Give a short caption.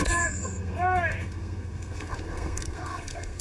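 Airsoft rifle firing on full auto.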